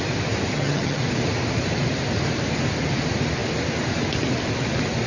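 Steady rushing of a nearby waterfall, with a single light click about four seconds in.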